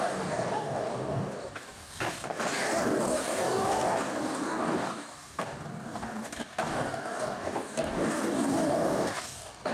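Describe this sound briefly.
Skateboard wheels rolling on a concrete bowl, the rolling noise swelling and fading over several passes as the board carves up and down the transitions. A few sharp clacks of the board break in between.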